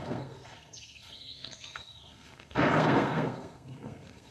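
Heavy PA loudspeaker cabinet thumping and scraping as it is handled and set on a metal speaker stand: one knock right at the start and a louder thump about three seconds in. Birds chirp faintly in between.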